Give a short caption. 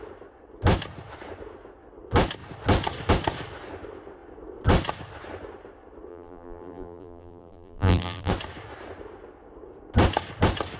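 Rifle fire from a 5.56 rifle: about twenty sharp shots, each trailed by a fading echo.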